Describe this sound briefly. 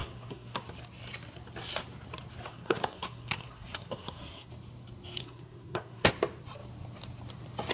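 Cardboard packaging being handled while an iManifold refrigerant analyzer is unpacked: scattered light knocks, scrapes and cardboard rustling.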